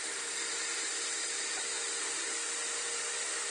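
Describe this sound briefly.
CNC-converted Harbor Freight 9x20 benchtop metal lathe running a turning and facing cycle on a bracket spacer, its carbide insert cutting steadily. It makes a steady whine under an even hiss.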